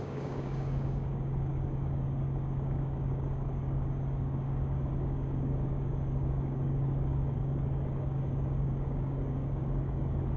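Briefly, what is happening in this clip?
A light helicopter's engine and rotor drone steadily as heard inside the cabin, with a constant low hum.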